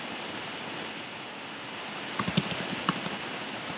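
Typing on a computer keyboard: a quick run of key clicks starting about halfway through, a couple of them louder near the end, over a steady low room hiss.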